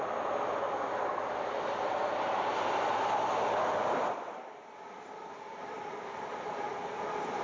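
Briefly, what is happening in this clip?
A diesel test train hauled by HST power cars passing at speed: engine noise and the clatter of wheels on rail.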